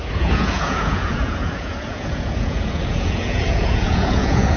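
A small Suzuki hatchback car driving past close by: a steady rush of tyre and engine noise with a low rumble, building about half a second in.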